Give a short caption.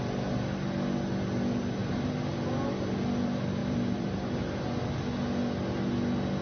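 Steady drone of a metro train standing at an underground platform with its doors open: an even hum with several low held tones over a noise of air and machinery.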